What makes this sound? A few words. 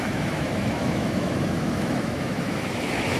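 ocean waves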